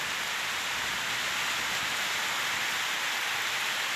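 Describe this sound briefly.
Heavy hailstorm: hail pelting down as a dense, steady hiss.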